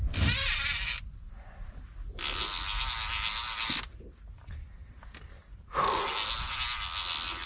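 Fishing reel running in three bursts of one to two seconds each, with a fourth starting near the end, under the load of a large red porgy fighting on the line.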